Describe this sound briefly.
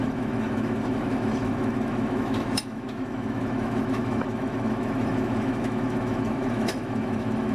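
Standing railway locomotives running steadily with an even hum while the Abt rack locomotive is uncoupled.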